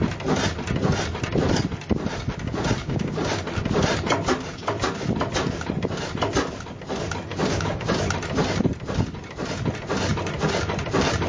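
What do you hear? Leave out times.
1907 12hp Blackstone horizontal single-cylinder oil engine running on kerosene, its valve gear and firing making a steady, fast patter of mechanical knocks and clicks.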